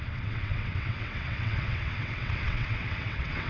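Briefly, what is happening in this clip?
Snowboard riding down through deep powder, heard from a helmet-mounted action camera: a rush of wind and snow hissing under the board.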